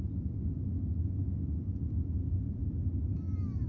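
Steady low rumble of a Boeing 787 airliner in flight, heard from inside the passenger cabin. A short falling tone comes near the end.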